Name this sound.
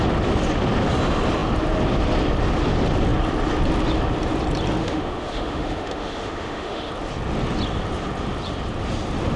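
street traffic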